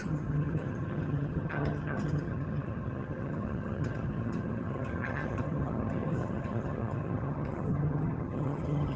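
Wind buffeting the microphone in uneven gusts over the steady hum of a loaded inland cargo ship's engine, with a few light clicks.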